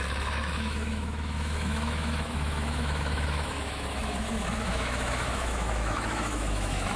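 Zetor tractor's diesel engine running steadily as the tractor drives, its note shifting a few times as the throttle and load change.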